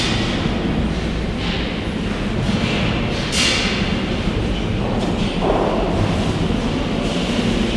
St. Giles' Cathedral, Edinburgh, UK - The Albany Aisle: A chapel for silence a prayer
Recorded with a pair of DPA 4060s and a Marantz PMD661
27 February, ~11:00